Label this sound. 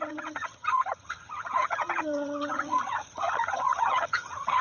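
turkey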